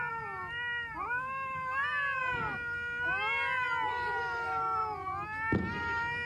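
Domestic cat yowling in one long, wavering caterwaul that rises and falls in pitch almost without a break, with a short rasp near the end. It is the warning yowl of a cat in a standoff with another cat.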